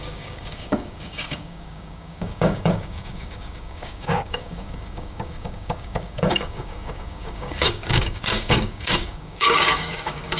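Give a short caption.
Small metal clinks, taps and scrapes from a rusted 1920s Bing tinplate live-steam toy locomotive being taken apart by hand and with a screwdriver.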